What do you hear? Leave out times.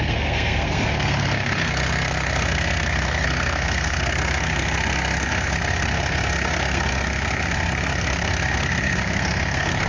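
Red Mahindra tractor's diesel engine running steadily under load, driving a groundnut thresher.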